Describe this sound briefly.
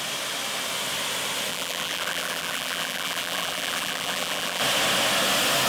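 Homemade jet engine built around a Dyson Supersonic hair dryer's motor and compressor, running with its combustor lit. A steady rushing hiss of air and flame that slowly grows louder.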